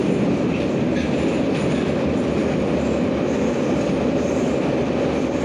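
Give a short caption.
Em-501 metro car heard from inside the passenger saloon while running: a steady, loud noise of steel wheels on the rails that keeps up evenly throughout.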